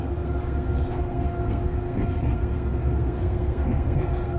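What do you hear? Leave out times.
Electric commuter train running, heard from inside the carriage.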